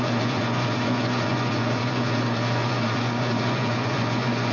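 Metal lathe running with its chuck and steel bar spinning: a steady, even motor and spindle hum.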